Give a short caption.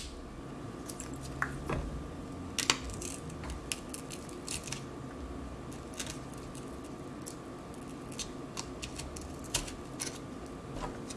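Scattered small clicks and taps of broken iPad digitizer glass being picked from the tablet's frame and set down on a silicone mat.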